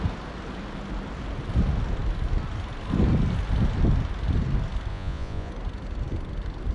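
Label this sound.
wind noise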